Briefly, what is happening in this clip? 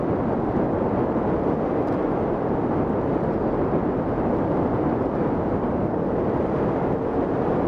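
Steady rush of airflow over the microphone during hang glider flight, an even noise with no tones or breaks.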